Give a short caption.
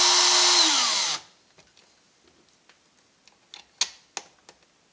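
Cordless drill-driver driving screws into the plastic case of a rebuilt battery pack.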